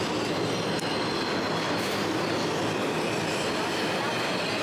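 New York City subway train running along the platform: a loud, steady rumble of wheels on rail with a thin, high wheel squeal over it.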